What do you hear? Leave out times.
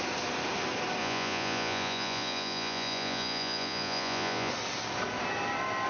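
Selco panel saw running.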